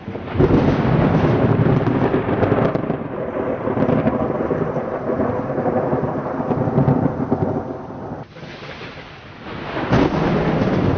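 Thunder: a sudden loud crack about half a second in, then rolling rumble for about eight seconds. It eases off, and a second rumble builds near the end, with rain falling throughout.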